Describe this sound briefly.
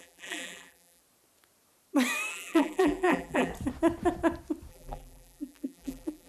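A woman laughing: a breath in.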